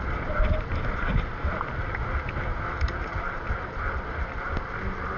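Wind buffeting an action camera's microphone on a mountain bike rolling along a paved road, a steady rumble with a few faint clicks from the bike.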